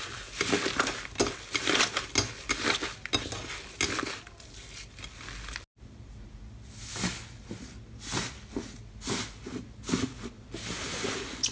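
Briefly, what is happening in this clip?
Slime being kneaded, squeezed and pulled by hand in a glass bowl: a dense run of small sticky clicks and crackles as air pockets pop.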